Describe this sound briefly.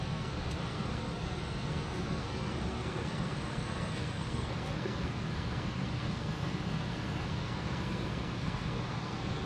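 Baileigh electric bead roller running with a steady low drone as a 16-gauge aluminum panel is fed through its dies, with a few light clicks and taps of the sheet against the machine.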